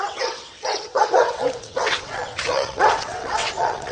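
Dog barking repeatedly in short, quick barks, several a second.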